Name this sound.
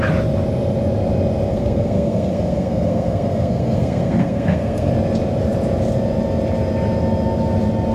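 subway train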